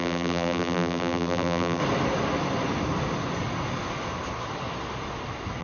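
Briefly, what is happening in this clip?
Northern Class 156 diesel multiple unit passing close by.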